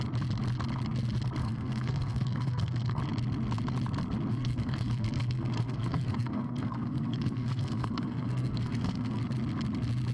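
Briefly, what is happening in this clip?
Steady riding noise of a mountain bike on a gravel track, picked up close by a camera on the bike: a constant low rumble with continual rattling and clicking from the tyres and frame over the stones.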